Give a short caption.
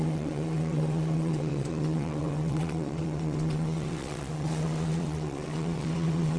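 KONE MonoSpace elevator with an EcoDisc drive travelling upward, a steady low hum in the car from start to stop of the ride.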